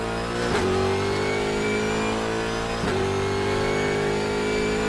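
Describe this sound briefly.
Pratt & Miller Cadillac CTS-V-R race car engine heard from inside the cockpit, accelerating hard through four upshifts: the pitch climbs and drops back at each shift.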